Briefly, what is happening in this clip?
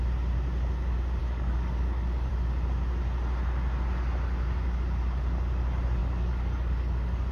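Steady low rumble of an idling diesel truck engine.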